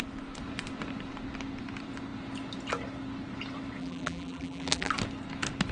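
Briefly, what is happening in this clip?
Water dripping and trickling from a plastic bag into an aquarium, with scattered small drips and splashes, over a steady low hum from the tank's pumps.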